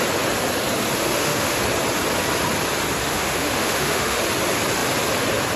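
Shopping-centre water fountain: many jets splashing down into the basin and water spilling over its stone rim into the pool below, a steady rush of water.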